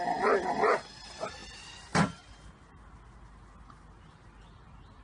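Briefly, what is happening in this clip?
A dog gives a quick run of excited yips and barks.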